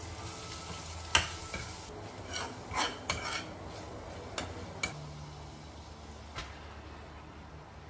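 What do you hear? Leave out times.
Hakka noodles being stir-fried in a pan: a utensil scraping and clinking against the metal over a steady sizzle.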